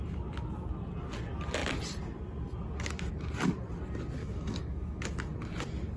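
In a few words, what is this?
hair braiding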